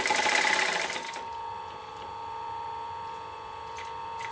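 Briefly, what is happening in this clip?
Industrial sewing machine stitching upholstery fabric in short runs.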